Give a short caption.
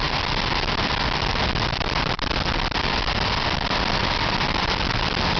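Motorcycle ridden through bends, heard from an onboard camera: a loud, steady rush of wind over the microphone with the engine running underneath.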